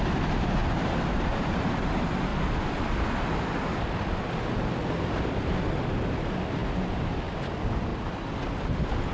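Steady sea surf washing over a rocky shore, with wind rumbling on the microphone.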